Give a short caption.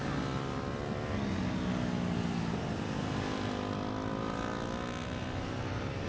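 Honda VTR250's V-twin engine being ridden round a slow, twisty practice course.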